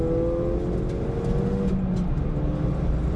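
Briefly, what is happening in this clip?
Ford Fiesta ST engine pulling as it accelerates, heard from inside the cabin over a heavy low road rumble.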